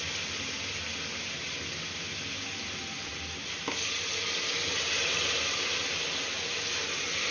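Browned onions and spices sizzling steadily in hot oil in an aluminium pressure cooker. There is a light knock about halfway through, after which the sizzle gets a little louder.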